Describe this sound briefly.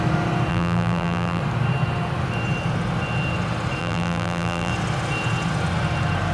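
Claas Jaguar 970 forage harvester with its MAN V8 engine running steadily under load while chopping sorghum, with a tractor pulling the trailer alongside.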